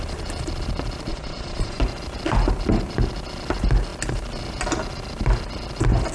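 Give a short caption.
Handling noise from a motorcycle throttle body assembly in a plastic tub as its vacuum hoses are pulled off.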